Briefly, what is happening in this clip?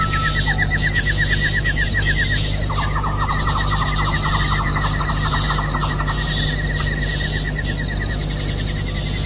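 Birds chirping and trilling.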